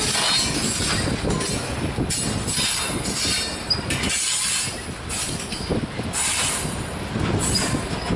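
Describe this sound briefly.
Loaded covered hopper grain cars rolling past on a curve: a steady rumble of steel wheels on rail, with high-pitched wheel squeal coming and going.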